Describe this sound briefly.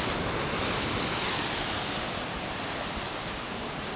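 Heavy sea surf breaking and washing over rocks, with wind buffeting the microphone.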